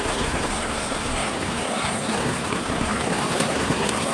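Shallow river flowing over rocks: a steady rush of water, with a couple of faint clicks near the end.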